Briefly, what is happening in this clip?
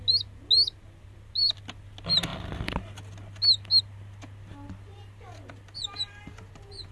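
A downy chick peeping: short, high, upward-flicking notes, often in quick runs of two to four, repeated throughout.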